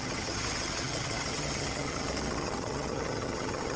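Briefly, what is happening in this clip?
KTM two-stroke enduro motorcycle engine idling with an uneven, knocking beat, its pitch wavering a little.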